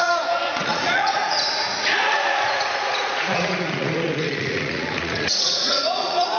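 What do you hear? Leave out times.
Basketball game sound in a gymnasium: a basketball bouncing on the hardwood court, with voices in the hall.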